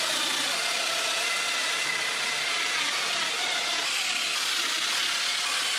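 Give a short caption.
Festool Domino joiner running as it plunge-cuts mortises into the edges of red oak boards, its dust extractor drawing chips through the hose: a steady motor whir with a rushing hiss.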